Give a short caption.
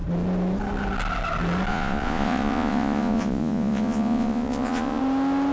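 BMW E36 track car's M54B30 3.0-litre inline-six engine at hard throttle, heard from inside the cabin.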